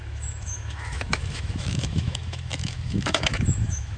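A knife cutting through a watermelon's rind and knocking on the steel plate beneath, a few sharp cracks. Birds call in the background, crows cawing and a small bird giving two pairs of short falling chirps.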